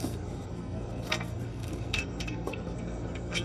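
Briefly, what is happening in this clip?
A brass fitting on a coiled line being handled and plugged into its coupler on the motorhome: scattered light clicks and clinks.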